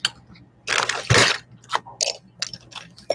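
Small hard trinkets clicking and clattering as they are handled and dropped into a container: a run of separate light clicks, with a louder jumbled rattle about half a second in.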